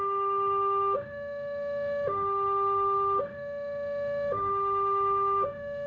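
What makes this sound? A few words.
crossing alarm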